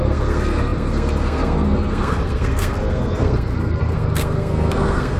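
Yamaha Aerox 155 scooter's single-cylinder engine running steadily while riding at low speed, over a steady low rumble of road and wind.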